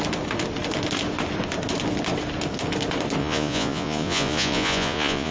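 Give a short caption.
Burning Christmas trees, conifer branches and needles crackling with irregular sharp pops over a steady faint rush and low hum.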